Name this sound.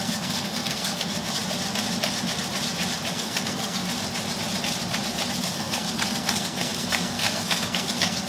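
frying pan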